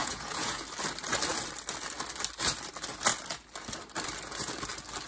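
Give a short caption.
Clear plastic bag crinkling and rustling as it is handled and a bundle of plastic model kit sprues is pulled out of it, with the sprues clicking against each other.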